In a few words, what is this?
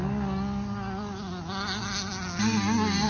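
dirt bike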